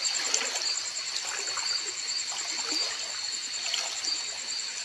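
Bare feet wading through shallow, muddy water, splashing at irregular steps, over a steady high chirring of night insects.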